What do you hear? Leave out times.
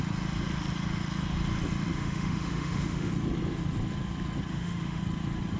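Motorcycle engine running steadily while riding, heard from the rider's seat.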